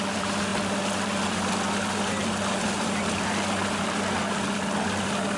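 Outboard motor of a towing center-console boat running at a steady cruising pitch, over a constant rushing hiss of water and wind.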